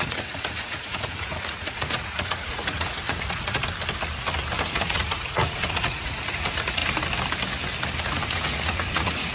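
Rain pattering on the roof of a truck-bed camper shell, heard from inside as a dense, even patter of drops. One louder click comes about five and a half seconds in.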